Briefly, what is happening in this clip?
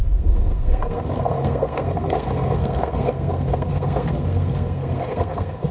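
The 2020 Toyota 4Runner TRD Pro's 4.0-litre V6 running at low speed on an off-road trail, with tyres rolling over gravel and rocks. The low rumble swells and falls as the truck moves.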